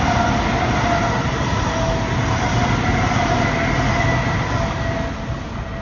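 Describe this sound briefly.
Sydney Trains Waratah (A set) electric double-deck passenger train passing close.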